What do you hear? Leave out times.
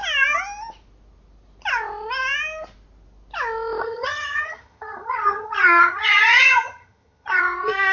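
Domestic cat meowing repeatedly. First come a few long, drawn-out meows with silent gaps between them.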